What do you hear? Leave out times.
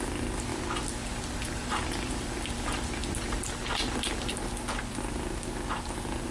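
Kitten licking and smacking soft wet food off a plastic spoon: faint, irregular little wet clicks of its tongue and mouth.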